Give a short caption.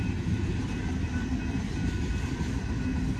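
Coal gondolas of a BNSF freight train rolling steadily past at close range: a continuous rumble and rattle of steel wheels on rail, with faint steady high-pitched tones running over it.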